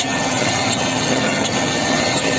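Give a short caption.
A 4-axis multi-spindle CNC wood machining centre running, its router spindles and saw blades cutting wooden parts with a steady, loud machine and cutting noise.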